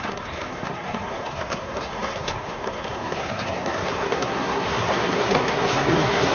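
Model train running on its track: a steady rattling rush of wheels on rail with faint ticks, growing louder over the second half as it comes closer.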